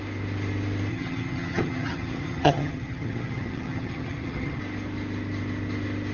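A steady low hum with two knocks a little under a second apart about one and a half seconds in, the second one sharp and the loudest; a brief rustle near the end.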